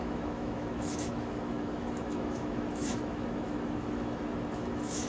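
Steady machine hum with a constant low tone, with three short soft hissing scuffs about two seconds apart.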